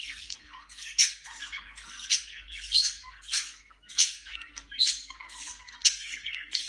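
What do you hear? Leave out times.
Budgerigars chattering and chirping, with many short, sharp calls overlapping without a break.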